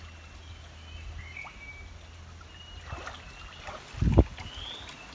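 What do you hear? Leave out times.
Shallow water splashing and sloshing as people wade and grope in a stone-lined pool, with birds chirping.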